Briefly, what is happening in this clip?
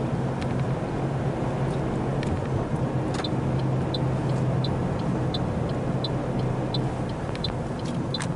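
Car interior noise, with the engine running steadily and the tyres on the road.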